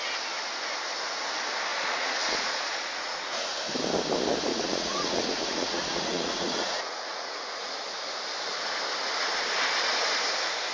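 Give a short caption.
Surf breaking on the beach.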